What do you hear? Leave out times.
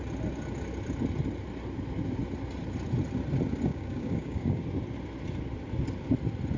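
Kubota DC-105X rice combine harvester's diesel engine running steadily while the machine stands still and grain is bagged from its outlet.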